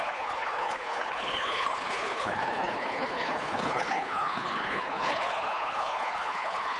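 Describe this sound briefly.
Live basketball game sound in a school gym: the ball bouncing on the hardwood floor and sneakers squeaking, under a constant crowd of overlapping voices shouting and chattering.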